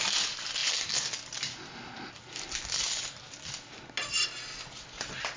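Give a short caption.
Kitchen knives chopping vegetables and slicing meat on cutting boards, giving irregular knocks and scrapes.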